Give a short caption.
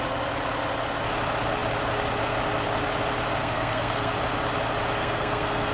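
Pierce Velocity fire engine's diesel engine idling steadily, heard up close beside the truck.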